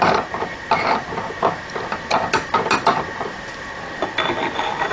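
Irregular metallic clicks and clinks of a collet being fitted up into a milling machine's spindle.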